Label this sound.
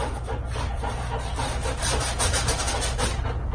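paintbrush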